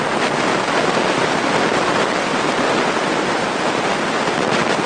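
Steady, even hiss of a single-engine light airplane's cabin noise in flight, picked up through the headset intercom, with a brief faint voice about four and a half seconds in.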